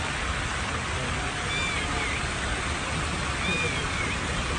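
Fountain water splashing steadily into its pool. A bird gives short whistled chirps about one and a half seconds in and again about three and a half seconds in.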